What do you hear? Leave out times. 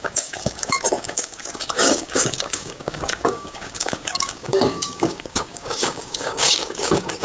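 Close-miked wet chewing, sucking and lip-smacking as a braised rooster head is eaten by hand: an irregular run of short clicks and smacks, with a few longer sucking sounds.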